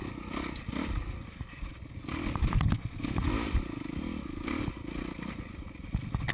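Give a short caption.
Off-road dirt bike engine revving up and down as it is ridden hard through the trail, its pitch rising and falling with the throttle. Frequent sharp knocks and clattering rattles from the bike going over rough ground.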